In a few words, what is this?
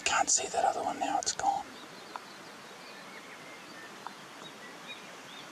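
bird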